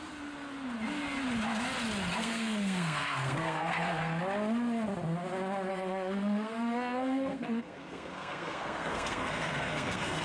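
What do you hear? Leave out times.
Rally car engines revving hard, their pitch climbing and dropping repeatedly through gear changes as cars accelerate and brake past the spectators.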